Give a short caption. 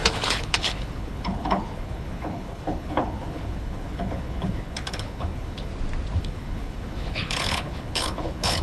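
Hand ratchet wrench clicking in short runs, with scattered sharp clinks of metal tools between them.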